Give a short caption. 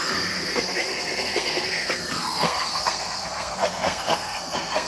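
Small handheld torch flame hissing faintly as it is passed over wet acrylic paint to pop air bubbles in the pour.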